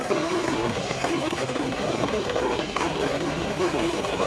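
Steady rush of wind on the bike-mounted camera's microphone, mixed with the hum of knobby mountain-bike tyres rolling fast on tarmac.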